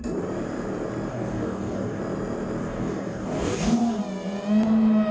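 Brushless motors of a 5-inch FPV quadcopter (Racerstar 2205 2300KV motors with tri-blade props) starting up abruptly and spinning at idle. About three and a half seconds in they rise sharply in pitch as the throttle comes up for takeoff, then hold a higher steady whine that drifts in pitch with the throttle.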